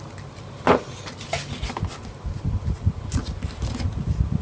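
A single sharp knock about half a second in, as a plastic glue stick is set down upright on a table, then soft rustling and small clicks of folded printer paper being handled and folded.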